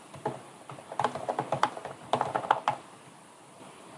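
Fast typing on a computer keyboard, keystrokes clicking in quick runs that end with a rapid mash of random keys. The typing stops a little over halfway through.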